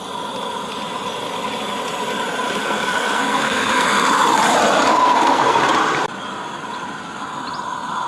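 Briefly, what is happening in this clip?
A 16mm-scale live-steam garden railway locomotive and coach running along 45mm track.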